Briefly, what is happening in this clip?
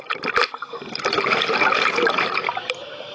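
Scuba diver's regulator exhaust bubbling underwater.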